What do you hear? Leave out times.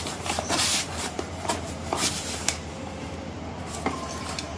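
Hands digging and scraping potting soil out from the sides of a plastic grow bag, with scattered rustles and crackles of the bag and of soil being dropped into a plastic tub. A steady low hum runs underneath.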